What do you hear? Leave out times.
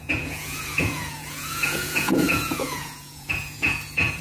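Scattered sharp clicks and knocks.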